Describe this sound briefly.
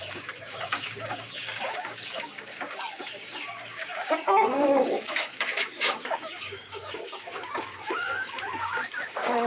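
Chickens clucking now and then.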